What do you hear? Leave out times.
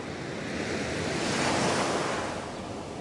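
Sea waves breaking on the shore over a constant wash of surf.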